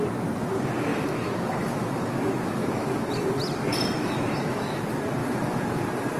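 Steady outdoor background noise, with a few short, high bird chirps about three seconds in.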